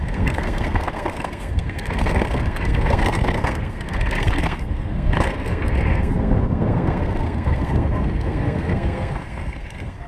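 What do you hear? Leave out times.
GT Fury downhill mountain bike ridden fast down a dirt and gravel track, heard from a camera on the rider: a steady rumble of tyres over dirt and stones, with wind on the microphone.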